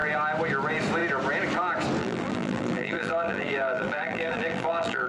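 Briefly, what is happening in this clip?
Hobby stock race cars' engines running around a dirt oval: a steady engine drone.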